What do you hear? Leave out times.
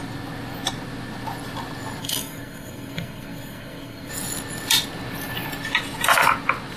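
Scattered light clicks and taps from hands handling a computer case side-panel frame.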